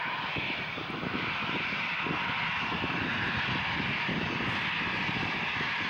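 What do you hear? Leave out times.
Airbus A321-211's CFM56 turbofan engines running at taxi power with a steady whine over a broad rushing noise.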